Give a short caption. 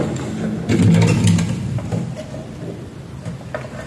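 Clicks and light clatter of a small circuit board and its wires being handled and set back into the plastic weighing-scale housing, in three short bursts.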